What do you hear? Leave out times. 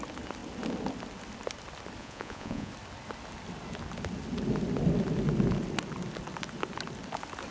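Thunder rumbling from a supercell thunderstorm.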